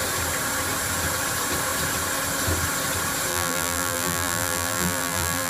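Steady background hiss with no clear event, with a couple of faint soft bumps.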